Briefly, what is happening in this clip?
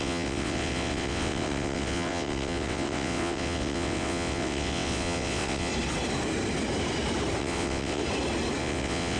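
Freight train's grain hopper wagons rolling past at speed, a steady loud rumble of wheels on rail. A low drone.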